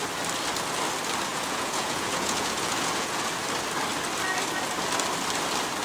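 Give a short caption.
Storm rain coming down steadily: a dense, even patter of drops that does not let up.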